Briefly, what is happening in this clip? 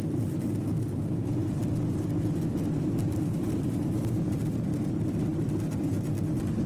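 Steady, low jet airliner cabin noise, the engines and rushing air heard from inside the cabin during the climb after takeoff.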